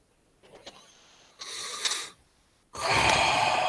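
A person breathing close to the microphone: a short, faint breath about one and a half seconds in, then a longer, louder breath near the end.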